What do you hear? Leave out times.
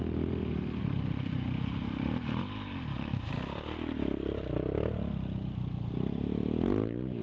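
Several dirt-bike engines revving one after another as the bikes ride through deep mud, the engine note rising and falling repeatedly with the throttle.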